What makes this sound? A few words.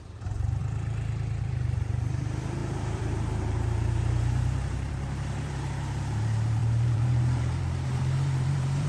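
car engine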